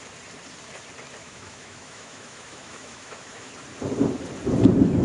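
Steady rain falling, then about four seconds in a close lightning strike's thunder breaks in: a sudden loud low rumble with a sharp crack, still rolling on at the end.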